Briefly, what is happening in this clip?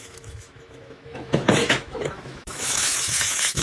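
Short kitchen sounds in quick succession.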